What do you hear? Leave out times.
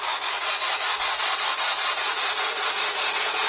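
Spirit box radio sweeping through stations: continuous static chopped into rapid, evenly spaced pulses.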